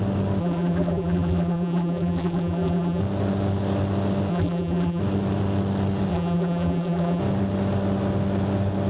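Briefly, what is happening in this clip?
Ski plane's propeller engine running steadily: a loud, even hum with a low tone that holds without change.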